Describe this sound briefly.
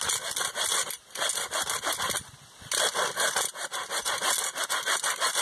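Small hand saw cutting a dead black spruce stem low to the ground, in rapid back-and-forth strokes with a few short pauses. The wood is wet from the thawing, swampy ground, and the saw binds a bit in it.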